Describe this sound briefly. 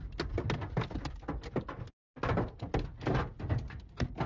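Hailstones hammering on a car's roof and windshield.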